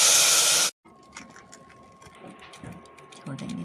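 Water poured onto hot fried turnip and masala in an aluminium pressure-cooker pot sizzles and hisses loudly, then cuts off suddenly about a second in. After that there are only faint clicks and a thin steady hum.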